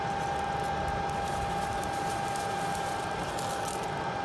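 Electric blower fan forcing air into a coal forge, a steady whine over a rushing hiss of air. Near the end a few light clicks as pieces of coal are dropped onto the fire by hand.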